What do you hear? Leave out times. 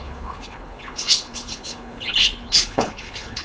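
Pet budgerigars calling.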